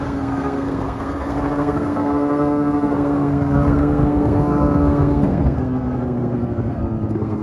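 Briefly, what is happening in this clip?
Snowmobile's two-stroke engine running under throttle at a steady pitch.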